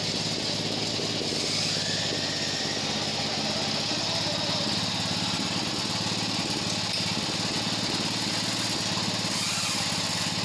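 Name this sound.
mower engine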